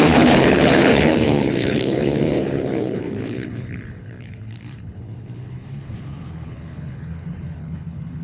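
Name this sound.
motorcycle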